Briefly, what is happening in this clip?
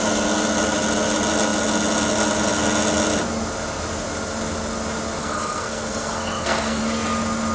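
Fuel injector test bench running a flow test: four Honda S2000 injectors pulsing rapidly and spraying test fluid into measuring cylinders, a steady buzzing with a hum underneath.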